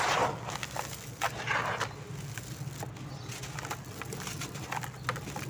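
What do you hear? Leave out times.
Dry sand-cement lump being squeezed and crumbled by hand, giving gritty, irregular crunches with loose grains falling into the tub. A steady low hum runs underneath.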